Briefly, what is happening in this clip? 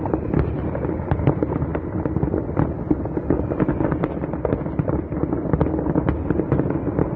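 Fireworks display in full barrage.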